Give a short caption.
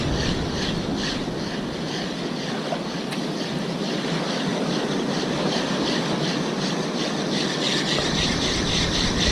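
A spinning reel being cranked steadily to retrieve a lure, its rotor and gears making a fast, even whir close by, over a steady wash of sea water against rocks.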